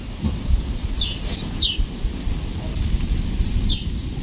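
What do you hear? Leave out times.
A bird calling.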